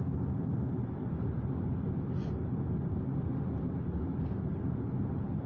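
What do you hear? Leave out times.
Steady road and engine noise inside a moving car's cabin, a low even rumble.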